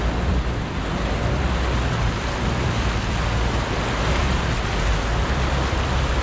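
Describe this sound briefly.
Loud, steady wind noise buffeting the microphone over a low rumble.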